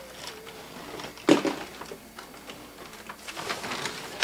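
Handling and rummaging of packaging while a plastic-wrapped LED video light panel is pulled out. There is one sharp knock a little under one and a half seconds in, then light rustles and clicks near the end.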